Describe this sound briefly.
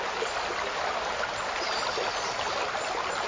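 Steady rush of flowing stream water, with scattered short high bird chirps over it.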